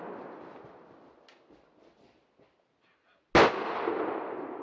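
A single gunshot about three and a half seconds in, with a long echoing tail that dies away over the next second and more. Before it, the echo of an earlier shot fades out over the first couple of seconds.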